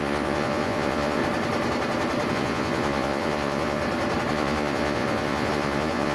small motor boat in river hooghly of west bengal carrying passenger and other things.